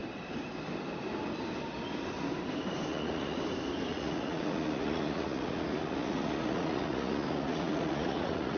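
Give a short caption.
Bombardier R142 subway train accelerating away from the platform. The motor whine rises in pitch as it picks up speed, under a growing rumble and clatter of wheels on the rails. The noise holds steady.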